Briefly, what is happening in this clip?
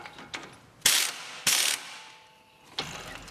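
Ratchet wrench with an 18 mm socket loosening the nut of a front stabilizer link: irregular ratchet clicks.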